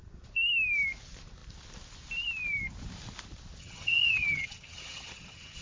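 A short, clean, high-pitched call that rises for an instant and then falls away, like a hawk's scream, repeated four times at even intervals of about two seconds. Under it is a low rumble of wind and rustling.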